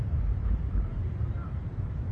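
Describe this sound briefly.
Loud, unsteady low rumble, with a muffled voice faintly under it.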